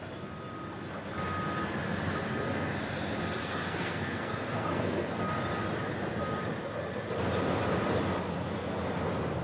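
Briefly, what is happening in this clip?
Demolition excavators, a Cat 345C among them, running their diesel engines and hydraulics while working through broken concrete.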